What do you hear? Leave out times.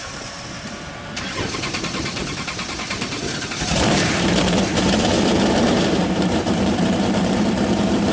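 1966 Plymouth Belvedere I drag wagon's 426 Hemi V8 being started.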